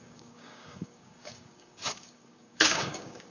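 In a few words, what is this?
metal debris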